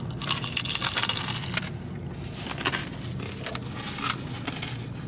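Close-up crunching of fried pork skin (chicharrón) being bitten and chewed. A loud, dense crackling crunch comes about half a second in and lasts over a second, followed by several shorter crunches as it is chewed.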